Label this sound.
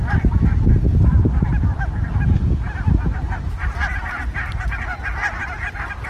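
geese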